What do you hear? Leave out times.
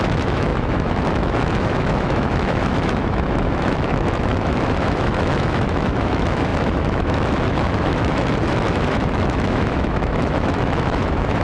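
RC model airplane's motor running steadily in flight, heard from on board, with heavy wind rushing over the microphone.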